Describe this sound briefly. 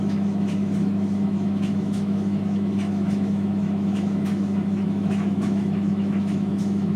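Hotpoint front-loading washing machine in its wash cycle, its drum turning a towel through soapy water: a steady motor hum with scattered light clicks.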